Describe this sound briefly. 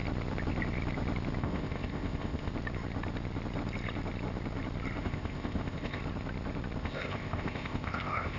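Underwater ambience heard through a GoPro's sealed housing on a riverbed.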